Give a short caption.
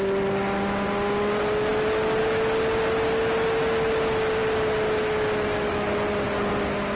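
RC airplane's electric motor and propeller whining steadily in flight, heard from an onboard camera with air rushing past, the pitch rising and falling a little with throttle.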